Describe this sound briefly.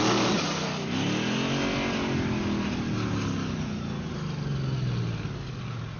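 Pulling truck's engine running flat out under load.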